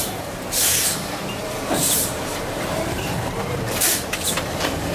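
Madill 120 grapple yarder's engine running steadily, heard from inside the operator's cab, with several short sharp hisses over it.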